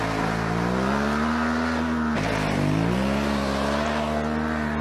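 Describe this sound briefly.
Yamaha Ténéré 700's parallel-twin engine revved hard and let off again and again, its pitch climbing and dropping many times across several cut-together riding clips.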